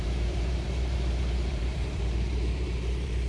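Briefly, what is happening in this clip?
A John Deere tractor engine running steadily under load while it drives a Khokhar Harambha multicrop thresher, with the thresher's machinery running alongside.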